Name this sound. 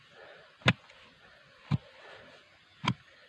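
bamboo pole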